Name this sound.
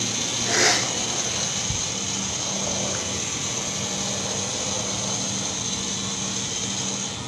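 toy motor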